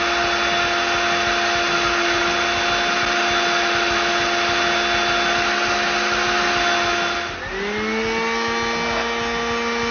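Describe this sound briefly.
Blender motor driving a flexible-shaft rotary tool.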